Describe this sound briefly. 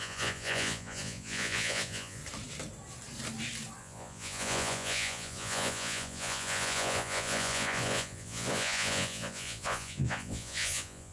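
Paper and a banknote rustling and crinkling in short, irregular rustles as hands fold the note and tuck it into a bouquet wrapped in tissue paper and mesh.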